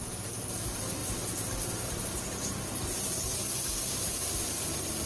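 Beer-battered tailor fillets shallow-frying in hot oil, a steady sizzle. The sizzle grows louder about three seconds in, as another battered fillet is laid into the oil.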